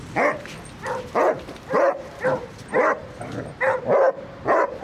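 Basset hound barking over and over, short loud barks coming about twice a second.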